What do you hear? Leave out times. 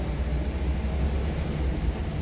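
Scania L94UB single-deck bus heard from inside the saloon while under way: a steady low engine drone and road noise with small rattles from the fittings. A faint high whine rises and falls through the run.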